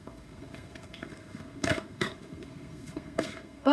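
Playing-card-sized oracle cards handled on a wooden table: a few faint ticks and two short taps close together about two seconds in.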